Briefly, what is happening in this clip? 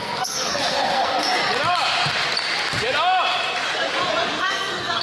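A basketball bouncing on a hardwood gym floor during play, under a steady mix of players' and spectators' voices calling out, echoing in a large hall.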